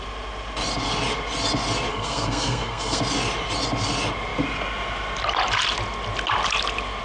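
Japanese sword blade being polished on a wet whetstone: a run of short, wet scraping strokes, followed by a few sharp knocks, the loudest near the end.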